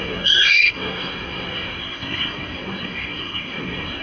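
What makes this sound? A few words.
bird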